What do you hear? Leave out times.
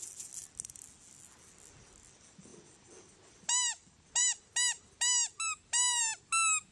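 Rubber squeaky dog toy squeezed over and over.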